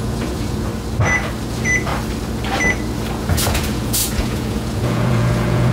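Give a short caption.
Over-the-range microwave oven being set: short keypad beeps as its buttons are pressed, with a single sharp knock among them.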